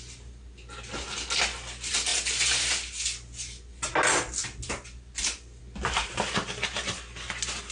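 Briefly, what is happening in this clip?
Kitchen handling noises: paper rustling and light clicks as cut granola bars are moved about on a paper-lined board.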